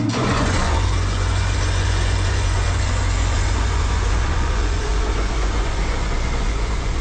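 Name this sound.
tractor engine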